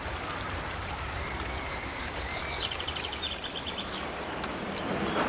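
Steady outdoor hiss, like rain or running water, with a small bird's quick trill about two and a half seconds in.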